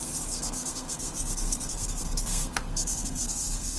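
Felt-tip pen writing on paper: a run of quick, scratchy strokes, broken by a short pause with a small click a little past halfway.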